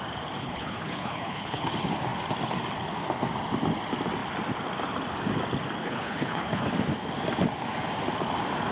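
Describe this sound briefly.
Airbus A350's Rolls-Royce Trent XWB turbofan engines running as the airliner rolls on the ground: a steady jet rush with a faint high whine. Wind buffets the microphone throughout.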